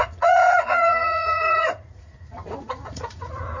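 Rooster crowing once: a short opening note, then a long held final note, about two seconds in all.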